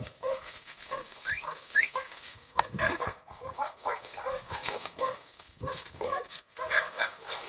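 Dog barking repeatedly, with a couple of short rising chirps about one and a half seconds in.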